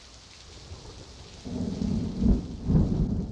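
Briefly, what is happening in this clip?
Heavy thunderstorm rain hissing steadily, broken by two loud claps of thunder from nearby cloud-to-ground lightning.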